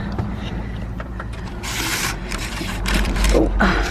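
Curtain fabric rustling and scraping as it is handled up close, in several short bursts from about two seconds in, over a low rumble. A short "ooh" comes near the end.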